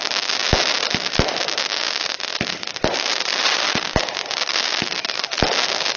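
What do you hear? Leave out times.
Aerial fireworks going off.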